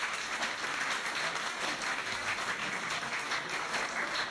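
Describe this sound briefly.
Loud audience applause: many people clapping together in a dense, even patter.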